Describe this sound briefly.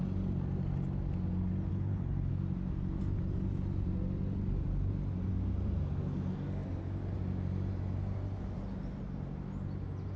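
Street traffic at a junction.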